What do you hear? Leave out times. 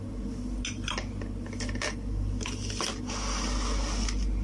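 Hard plastic toy cookware and play food clicking and knocking together as pieces are picked up and set down, many small irregular clicks over a steady low hum.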